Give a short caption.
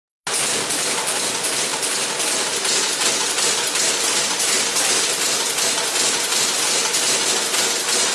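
Three-axis toilet brush tufting machine running.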